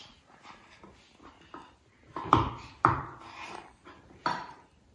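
Kitchen knife chopping chorizo into chunks on a wooden chopping board: a few soft knocks of the blade on the wood, the loudest two about halfway through and another near the end.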